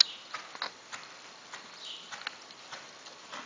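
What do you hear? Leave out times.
Hoofbeats of a two-year-old Quarter Horse gelding trotting under a rider on the soft dirt footing of an arena.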